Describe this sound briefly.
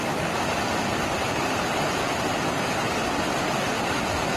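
Small rocky creek rushing downhill over stones: a steady, even rush of water.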